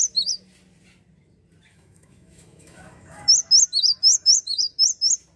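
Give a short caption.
Cinereous tit (gelatik wingko) singing.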